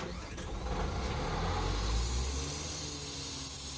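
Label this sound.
compressor engine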